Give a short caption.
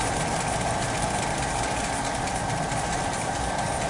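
Steady machine hum with a faint high whine that stays even throughout, and faint rubbing from a greased aluminium threaded holder being turned by hand.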